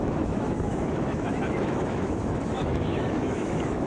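Steady wind rumble buffeting the camera microphone, with faint distant voices of people on the field.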